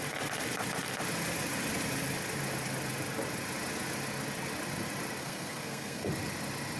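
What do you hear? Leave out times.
Honda SUV's engine idling steadily.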